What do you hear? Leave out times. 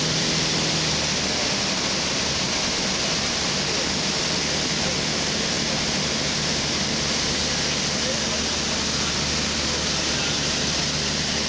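Thruster T600N microlight's engine droning steadily in flight under a heavy rush of wind noise.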